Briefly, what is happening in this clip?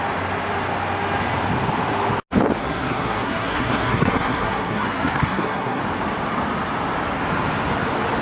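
Steady city street traffic.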